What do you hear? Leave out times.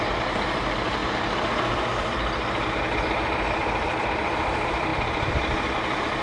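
Heavy truck sound: a diesel engine idling steadily.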